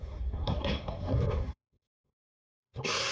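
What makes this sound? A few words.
angle grinder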